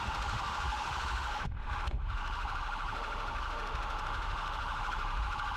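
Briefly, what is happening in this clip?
Police car siren sounding in a fast, steady warble, with low road and engine rumble underneath as the car slows to a stop.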